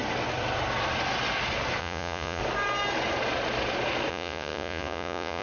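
A steady, loud engine drone with a fast low throb, under a wash of street noise. A brief high tone sounds about two and a half seconds in.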